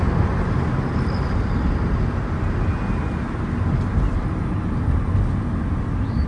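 Steady low road and engine rumble heard from inside a moving car.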